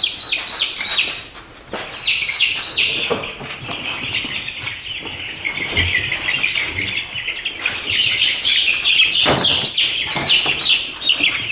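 A brood of young chicks peeping continuously, a dense chorus of short, high, downward-slurred peeps. A thump sounds right at the start and another about nine and a half seconds in.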